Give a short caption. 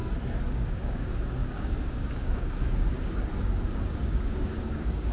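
Steady city street ambience: a low rumble of passing traffic.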